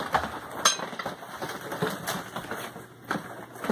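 A person scrambling down and moving about among objects on the floor: scuffling with scattered knocks and light clinks, one sharp click about a second in.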